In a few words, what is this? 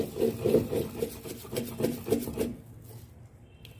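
mortar and pestle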